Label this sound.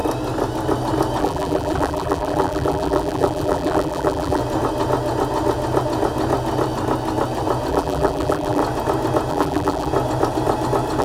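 sewing machine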